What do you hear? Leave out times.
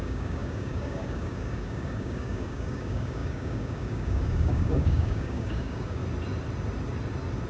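Steady low rumble of a Sounder commuter train moving slowly along the platform, heard from inside a car.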